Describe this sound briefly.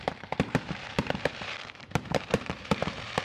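Aerial fireworks shells bursting.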